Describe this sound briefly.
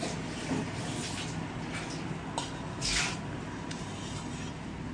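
Stainless steel mug being lifted out of a pan of hot water and set down on a tiled counter: scrapes, dripping and knocks of metal.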